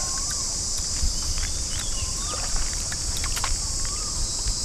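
Steady high-pitched buzz of insects over a low rumble, with light water splashes as a landing net is worked around a hooked fish. A short rising-and-falling call comes three times, about two seconds apart.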